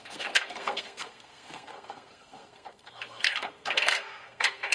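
Light metal clinks and knocks as a sheet-metal core support carrying an aluminium fan shroud and electric fans is handled and set into place on a truck frame. The knocks come scattered, bunching more thickly in the second half.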